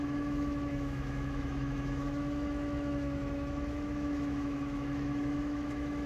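Tractor engine running steadily, heard from inside the closed cab, with a steady droning tone over a low rumble.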